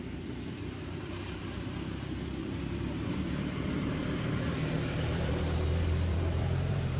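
A motor vehicle's engine hum that grows louder over a few seconds and then falls away near the end, over a steady background hiss.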